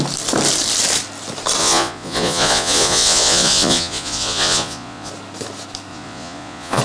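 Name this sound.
card packs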